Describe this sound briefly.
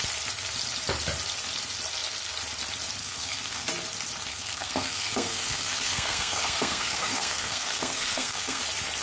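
Freshly added sliced onions sizzling steadily in hot oil in a metal kadhai. A spatula scrapes and knocks against the pan now and then as they are stirred.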